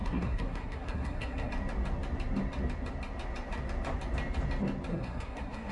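Diesel railcar running along the track: a steady low engine rumble with a rapid, regular clatter of about seven beats a second and a faint steady whine.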